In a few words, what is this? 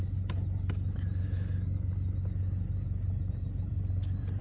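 engine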